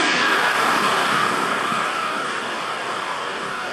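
Steady outdoor background noise with no distinct events, easing slightly toward the end.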